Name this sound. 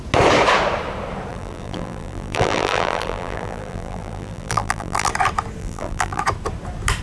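gunshots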